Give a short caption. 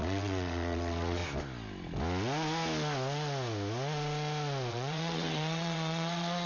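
Petrol chainsaw run at full throttle cutting into a poplar trunk, its pitch wavering as it loads in the wood.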